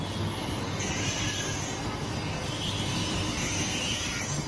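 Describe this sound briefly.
Stone-cutting circular saw running steadily while slate is cut, with a high screech that comes and goes several times over its constant noise.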